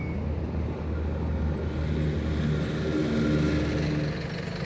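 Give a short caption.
Road traffic at close range.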